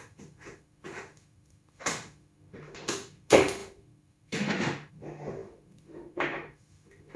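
Handling noise from a plastic cordless drill housing and small parts being picked up, set down and fitted together on a tabletop: a run of irregular clicks, knocks and a short scrape, the loudest a sharp knock about three and a half seconds in.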